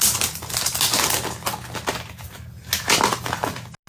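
Clear plastic packaging of a photopolymer stamp set crinkling and clicking as it is opened by hand: an irregular string of crackles and sharp clicks, the sharpest just after the start.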